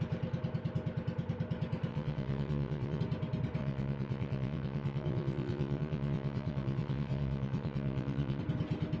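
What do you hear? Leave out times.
Outrigger boat's engine running steadily under way, its firing pulses coming fast and even.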